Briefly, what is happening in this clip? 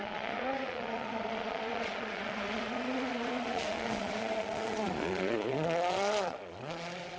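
A Ford Fiesta RS WRC rally car's turbocharged four-cylinder engine at full throttle on gravel, revs rising and falling through gear changes as it passes. It is heard as three separate passes.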